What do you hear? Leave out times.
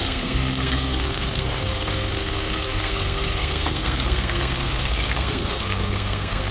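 Fish frying in hot oil with onions in a metal kadhai: a steady sizzle.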